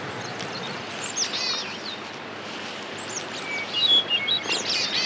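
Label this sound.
bird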